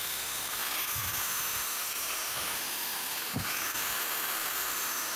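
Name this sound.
rotary tool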